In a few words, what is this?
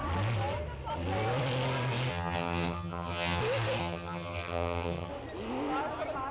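race car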